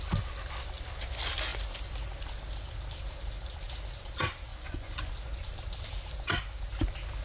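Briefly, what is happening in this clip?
Wood being chopped with a blade.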